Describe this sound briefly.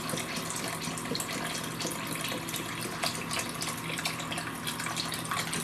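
Chicken broth being poured into a stock pot of sautéed chicken and vegetables.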